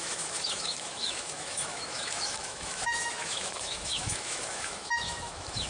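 Dogs vocalising in the background, with two short, high-pitched cries about two and a half and four and a half seconds in.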